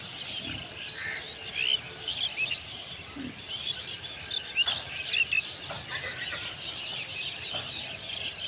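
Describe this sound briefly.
A flock of small birds chirping continuously: many short, high calls overlapping throughout.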